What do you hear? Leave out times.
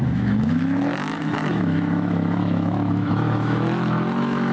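Off-road race vehicles' engines running at speed as they pass, the engine note rising and falling again and again with revving and gear changes.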